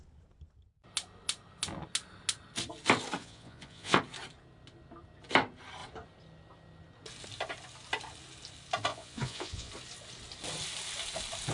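A run of sharp kitchen knocks and clicks, about three a second at first, then a frying pan of pre-cooked chicken sizzling, which grows louder near the end.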